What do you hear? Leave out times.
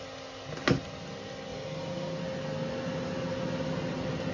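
Clikon AirChef air fryer running with a steady hum.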